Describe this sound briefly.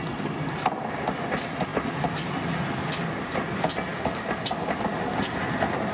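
Steam-hauled passenger train of GWR 4300 class 2-6-0 No. 5322 running past, with a rumble and a run of sharp clicks of wheels over rail joints.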